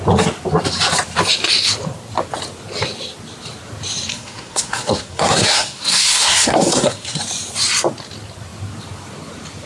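Large sheets of scrapbooking paper being lifted, turned over and laid down on a stack, in a quiet string of short rustles, swishes and soft taps that dies away about seven and a half seconds in.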